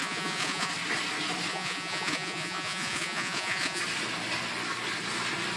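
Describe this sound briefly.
Aquarium water splashing and bubbling steadily from its circulation or aeration, over a low steady hum from the pump.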